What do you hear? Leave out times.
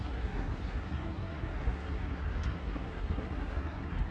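Steady low rumble of city background noise, with a few faint ticks.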